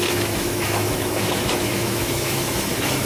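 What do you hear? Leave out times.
WL-Model radio-controlled toy excavator running its electric motors and gears with a steady whir and low hum as it slews its upper body and works its arm, with a few short clicks.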